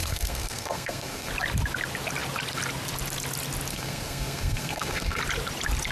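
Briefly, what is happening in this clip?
Canoe paddle strokes in lake water.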